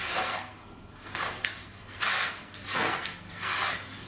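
Kitchen knife blade drawn through a small handheld knife sharpener, about five strokes in a row.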